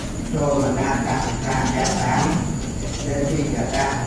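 A monk reciting a text aloud in long, drawn-out phrases, with a sharp click just after the start.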